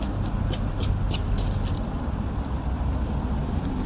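Light crunching of loose gravel underfoot: a scatter of short, crisp ticks, most of them in the first couple of seconds, over a steady low outdoor rumble.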